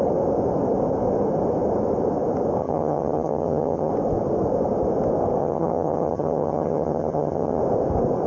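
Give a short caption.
Steady, muffled rushing water noise heard through a camera submerged in shallow sea water.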